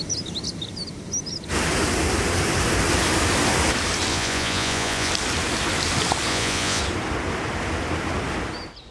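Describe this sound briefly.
Outdoor nature sounds in several cut-together stretches: birds chirping over a hiss.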